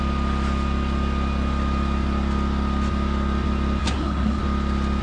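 Small portable generator running at a steady speed, a constant engine drone with a faint steady whine above it. A single sharp click about three and a half seconds in.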